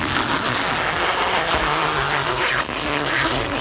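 Clear plastic stretch film being pulled off its roll in one long continuous pull, a steady noise that stops suddenly at the end.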